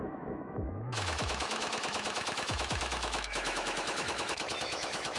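Uzi submachine gun firing on full automatic, a fast rattle of shots that starts about a second in and keeps going.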